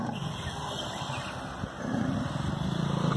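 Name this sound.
dog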